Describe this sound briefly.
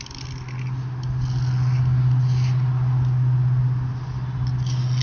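Metal blade scraping a dry slate pencil in a series of short strokes.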